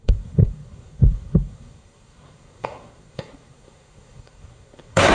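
A sharp click followed by three deep thuds in a slow uneven rhythm, then, near the end, a sudden loud burst of noise that fades away slowly.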